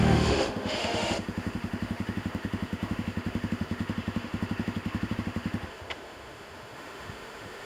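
Suzuki DRZ400E single-cylinder four-stroke engine settling from a run into an even, pulsing idle. It is switched off about five and a half seconds in, followed by a click. After that only the faint steady rush of the creek remains.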